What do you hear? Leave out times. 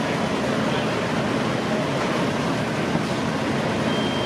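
Fire engines' diesel engines running steadily at a fireground to drive their pumps: a loud, unbroken rumble.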